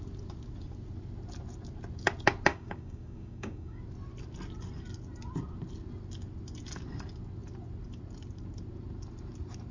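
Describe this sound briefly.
Plastic spatula cutting into a cheesy casserole and scraping and knocking against a glass baking dish.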